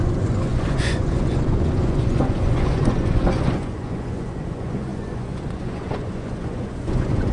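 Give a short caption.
A motor vehicle's engine running steadily with a low rumble.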